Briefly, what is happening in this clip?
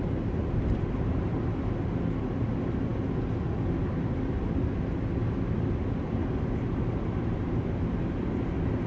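Steady road noise inside a car cruising on a freeway: tyre rumble and engine drone at a constant level.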